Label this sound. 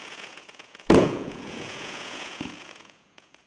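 fireworks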